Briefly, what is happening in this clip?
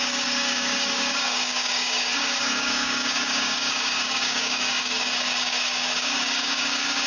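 Milling machine running with an end mill cutting a recess into a block of aluminium in the vise.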